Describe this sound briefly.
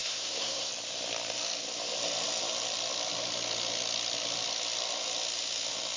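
Everlast RedSabre 301 pulsed laser cleaner firing continuously on an engine cylinder head, stripping grime from the metal with a steady, loud hiss.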